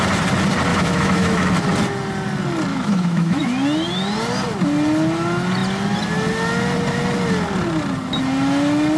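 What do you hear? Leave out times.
Yutong ZK6831HGA city bus engine heard from the driver's seat while the bus is under way and picking up speed: the engine note climbs and falls several times, dipping sharply now and then, with a higher whine rising along with it over steady road and tyre noise.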